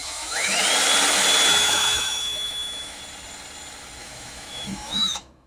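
Cordless drill with an eighth-inch bit drilling a screw hole into a pole. The motor winds up to a steady high whine about half a second in. It runs quieter after about two and a half seconds, revs briefly just before the end, and stops.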